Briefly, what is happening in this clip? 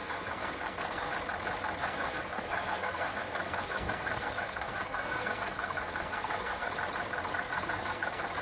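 1968 Dodge Coronet R/T's 426 Hemi V8 idling steadily just after starting.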